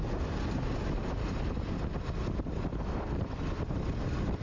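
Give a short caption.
Steady, loud riding noise from a moving motor scooter: wind buffeting the microphone over the scooter's engine and the surrounding street traffic.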